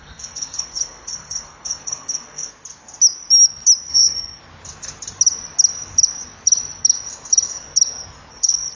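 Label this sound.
kingfisher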